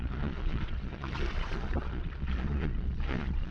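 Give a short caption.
Wind buffeting the microphone of a small sailing dinghy under way, a steady low rumble, with water splashing and slapping irregularly against the hull.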